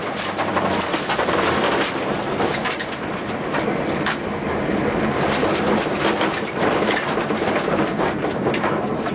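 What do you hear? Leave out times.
In-cabin sound of a Mitsubishi Lancer Evo IV rally car driven hard on gravel: a dense rattle of stones and grit hitting the underbody and wheel arches, over road and engine noise.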